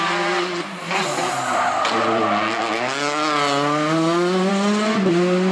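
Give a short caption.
Rally cars at full speed on a tarmac special stage, one after another. The engines rev hard through the gears, and the pitch sweeps down and up again as the cars brake, downshift and accelerate through the bends.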